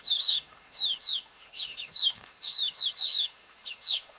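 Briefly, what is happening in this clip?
A flock of kecial kuning (white-eyes) chattering: rapid runs of short, high, downward-slurred chirps from many birds at once, almost without pause.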